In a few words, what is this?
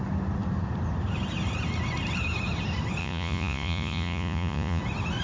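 fishing reel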